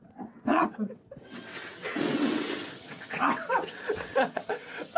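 A man coughing and retching in sharp bursts, choking on a mouthful of ground cinnamon. From about one and a half seconds in, a sink tap runs steadily as he drinks from it.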